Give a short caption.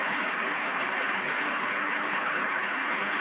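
Analogue television static.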